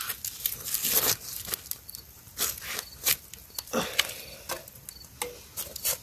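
Metal tongs scraping and knocking against a cast iron Dutch oven lid as charred embers are shifted and settled on top, in faint, irregular clicks, crunches and scrapes.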